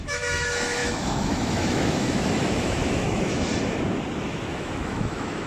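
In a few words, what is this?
horn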